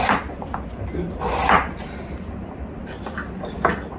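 Kitchen knife chopping an onion on a wooden cutting board: a few separate sharp knocks of the blade on the board, the loudest about one and a half seconds in, with lighter knocks near the end as the diced onion is gathered into a glass bowl.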